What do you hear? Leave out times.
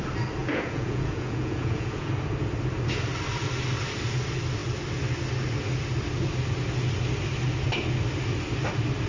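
Sauce and butter sizzling in a steel wok over a roaring gas burner, with a metal ladle clinking against the wok now and then.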